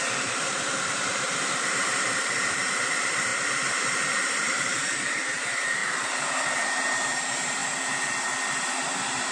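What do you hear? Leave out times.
Hair dryer running steadily: an even whooshing hiss with a high whine that does not change.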